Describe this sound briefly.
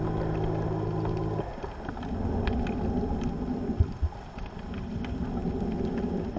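Scuba diver's breathing heard underwater.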